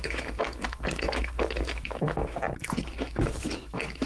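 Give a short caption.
Close-miked eating sounds: a person crunching and chewing bread and cream pastries in a stream of moist clicks and crackles.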